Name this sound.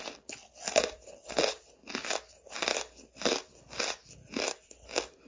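chewing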